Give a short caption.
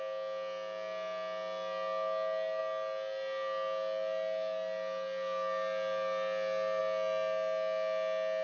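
Federal Signal Thunderbolt 1000T tornado siren sounding a steady alert tone as a chord of two held pitches. The sound swells and fades slowly as the horn rotates.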